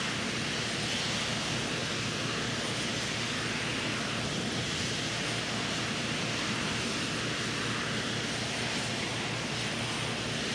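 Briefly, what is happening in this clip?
Steady engine drone over a wide rushing noise.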